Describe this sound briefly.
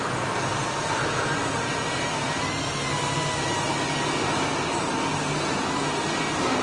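Arc welding on steel: a steady hiss and crackle from the arc, over a constant machine whine from an angle grinder cutting or grinding steel nearby.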